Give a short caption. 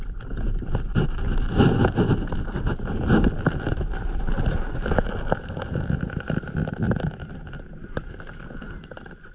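Water splashing and lapping against a stand-up paddleboard as it is paddled from a seated position, with knocks and rustles of gear on the deck.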